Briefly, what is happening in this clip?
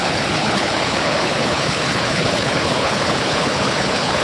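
Mountain stream rushing over rocks: a steady, even rush of flowing water.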